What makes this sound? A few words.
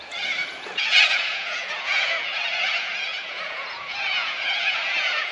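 birds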